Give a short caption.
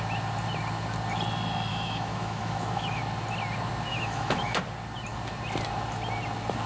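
Many short, high chirping animal calls scattered throughout, over a steady hum, with a couple of brief faint knocks.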